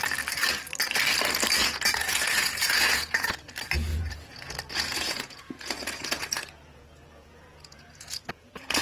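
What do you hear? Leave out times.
Cooked clam shells clattering and clinking against a metal bowl as they are tossed and mixed.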